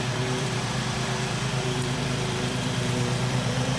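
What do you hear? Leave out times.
Toro zero-turn riding mower's engine running steadily as the mower cuts grass.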